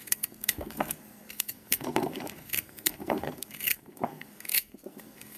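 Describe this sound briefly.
Pocket knife blade whittling a wooden pencil to a point: a run of short, irregular scraping cuts as shavings come off.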